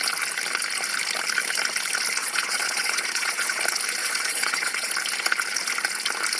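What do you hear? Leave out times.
Small stream's water running steadily: a continuous bright rush and hiss with little low rumble.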